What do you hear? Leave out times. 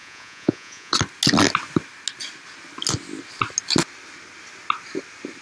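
Computer mouse buttons and keys clicking at irregular intervals.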